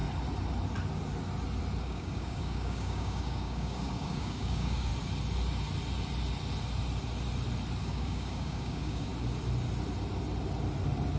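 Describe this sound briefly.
Turbine backup generators running with a steady low rumble and hiss.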